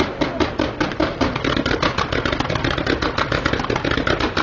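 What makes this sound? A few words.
fireworks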